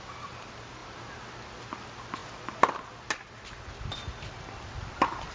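Tennis ball popping off racket strings and bouncing on a hard court: a few sharp, separate pops, the loudest about two and a half seconds in.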